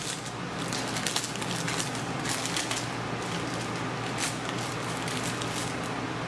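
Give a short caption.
Plastic bag crinkling and rustling as a clear LED tail light is pulled out of it, a dense run of irregular crackles.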